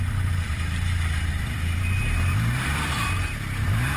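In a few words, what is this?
snowmobile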